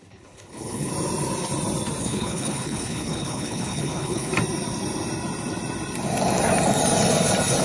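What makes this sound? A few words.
cookware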